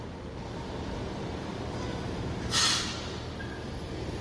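São Paulo Metro train L42 starting away from the platform, its electric motors and wheels giving a steady low rumble. A short hiss cuts in about three seconds in.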